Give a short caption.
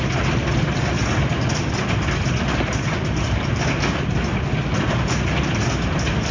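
Heavy rain mixed with hail pelting a wooden deck: a dense, steady hiss with a low rumble under it and many sharp ticks of hailstones striking the boards and railings.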